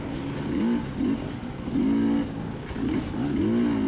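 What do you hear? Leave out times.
Dirt bike engine revving up and down over and over as it is ridden on a trail, its pitch rising and falling with the throttle.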